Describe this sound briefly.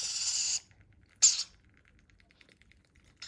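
Rainbow lorikeet chicks making repeated short, high-pitched begging calls as they are spoon-fed formula.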